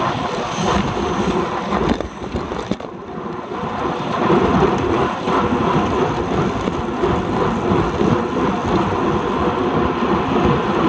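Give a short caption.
Wind rushing and buffeting over the microphone of a handlebar-mounted action camera on a road bike riding at race speed, mixed with road noise.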